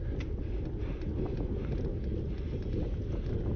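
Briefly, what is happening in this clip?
Wind buffeting the microphone of a camera on a cyclocross bike ridden fast over a dirt course, with scattered clicks and rattles from the bike over rough ground.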